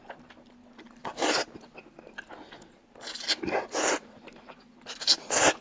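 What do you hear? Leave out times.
Close-miked eating: noodles slurped in repeated short, loud bursts, with chewing and small mouth clicks in between.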